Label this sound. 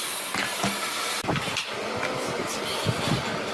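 wooden boards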